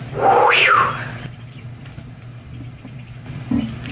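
Birds calling: one loud call about half a second in that rises and falls in pitch, then only faint sounds.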